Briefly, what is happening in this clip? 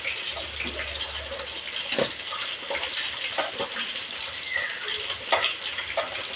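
Fish frying in oil in a pan: a steady sizzle.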